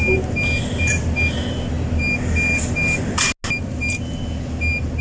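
MAN TGS 21.400 truck's six-cylinder diesel engine idling, heard from inside the cab, run to build up air pressure so the brakes will hold. Over it a dashboard warning buzzer sounds in runs of short high beeps, a few a second. The sound cuts out for an instant about three and a half seconds in.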